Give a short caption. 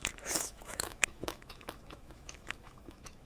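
Biting and chewing into the hard, crunchy coloured shell of a novelty dessert. Steady small crackles run through it, with a handful of louder crunching bites.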